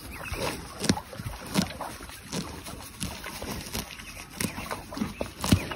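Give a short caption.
Yearling colt grazing close by.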